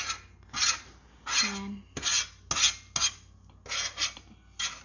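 A fork scraping across a metal baking pan in about eight short, separate strokes, gathering up spilled melted cheese and filling.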